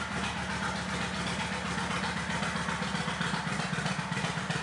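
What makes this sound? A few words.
motorcycle engine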